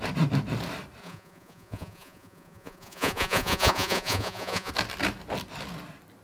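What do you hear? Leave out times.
Knife sawing through the crunchy crust of a baked rosemary focaccia.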